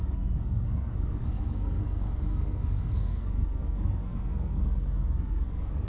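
Semi-truck's diesel engine running with a steady low rumble, heard from inside the cab.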